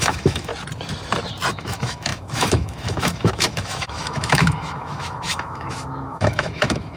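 Plastic steering-column trim covers being handled and fitted: scattered clicks, knocks and rubbing of plastic, with a sharper click about halfway through and two more near the end.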